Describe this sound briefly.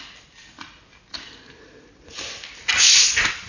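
A dog gnawing a long dried chew stick, with irregular crunching and clicking of its teeth on the chew.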